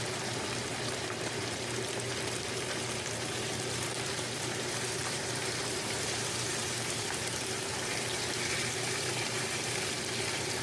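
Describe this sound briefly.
Pork stir-fry with potatoes and onions sizzling steadily in a frying pan while it is stirred with a wooden spatula, with a few light clicks scattered through.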